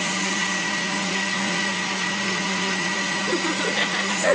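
Electric countertop blender running steadily, blending a liquid mousse mixture of milk, condensed milk, cream and gelatin, with an even motor hum.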